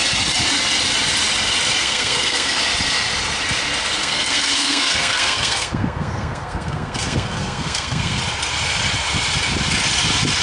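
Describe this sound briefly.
Push sled scraping and grinding as it is driven across asphalt.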